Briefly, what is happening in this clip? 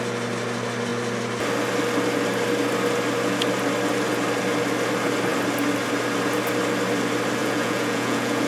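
Enco metal lathe running under power feed, taking a turning cut on a steel shaft: a steady machine hum with a few whining gear tones.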